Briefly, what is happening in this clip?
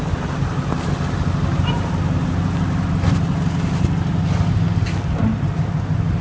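Ford E350 van's engine idling steadily, a low even hum.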